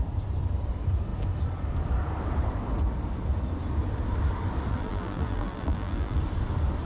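City street ambience on a walk: a steady low rumble with traffic noise that swells in the middle, as from a vehicle passing on the street.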